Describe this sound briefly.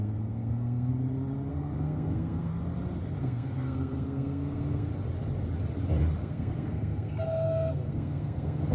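Car engine heard from inside the cabin as the car speeds up.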